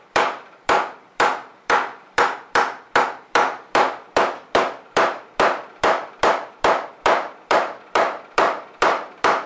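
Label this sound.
mallet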